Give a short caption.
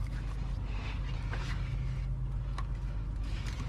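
Boat's outboard motors idling in a steady low hum. Over it come scattered scrapes and clicks of a yellowfin tuna being shifted on crushed ice in a fish box.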